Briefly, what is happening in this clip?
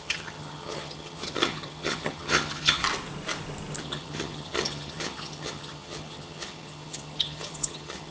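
Close-up chewing and biting of fresh vegetable salad (lettuce, cucumber, radish, onion in oil): many short crisp crunches and mouth sounds, with the odd click of a metal fork on the plate. A steady low hum underneath.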